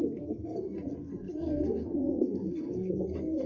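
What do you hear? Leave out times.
Domestic pigeons cooing steadily, many calls overlapping into a continuous low burbling chorus.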